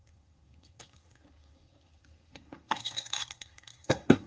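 Small makeup bottles and containers clinking and clattering together as they are packed away. There is a single click about a second in, a rattling run of clinks about three seconds in, and a couple of sharper knocks near the end.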